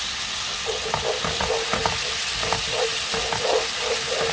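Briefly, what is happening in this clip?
Soy-and-chili seasoning sauce sizzling faintly in a hot nonstick frying pan as it comes to a boil.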